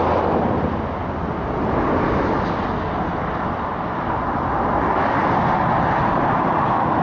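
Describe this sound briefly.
Passing traffic on a dual carriageway.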